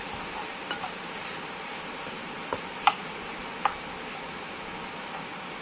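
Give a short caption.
Vegetables and sauce sizzling in a non-stick frying pan while a wooden spatula stirs and tosses them with boiled penne.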